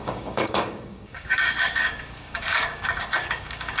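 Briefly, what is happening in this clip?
Steel ratchet strap buckles being handled and fitted onto a shipping container's steel mounting brackets.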